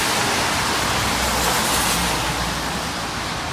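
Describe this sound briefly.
Cars passing on a rain-wet street, their tyres hissing on the wet road, over a steady hiss of rain.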